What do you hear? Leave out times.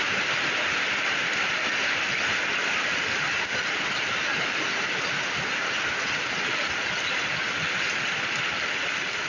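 Heavy rain, with water pouring from above and splashing into an overflowing plastic bin: a steady, dense rushing hiss.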